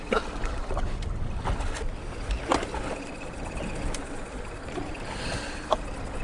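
Low wind rumble on the microphone over a fishing boat, with several sharp knocks and clicks as a landing net holding a walleye is swung aboard and handled against the boat.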